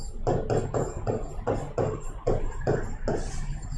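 A pen writing on a board: a quick run of short scratching strokes and taps, about three a second.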